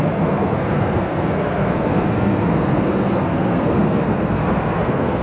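Sea surf washing around rocks: a steady rush of water with no distinct breaks.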